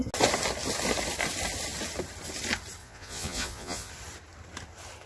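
Rustling and crackling of old straw bedding with vegetable scraps being tipped out of a chicken cage, loudest for the first few seconds, then a few lighter rustles.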